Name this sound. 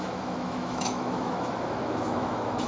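brake rotor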